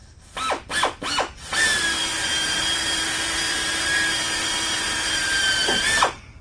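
Pneumatic air drill: three short spin-ups, then a steady run of about four and a half seconds that stops sharply, as it drills a rivet hole through thin aluminium sheet.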